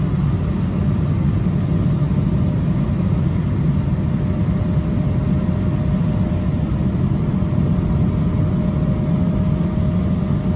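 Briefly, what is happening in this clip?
Cabin noise of an Embraer 175 airliner in flight, heard from a window seat over the wing: a steady rumble of airflow and its General Electric CF34 turbofan engines, with a faint steady whine over it.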